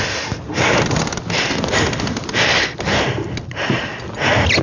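A man's heavy, labored breathing: a series of short, forceful breaths as he strains at the reel against a heavy fish on the line.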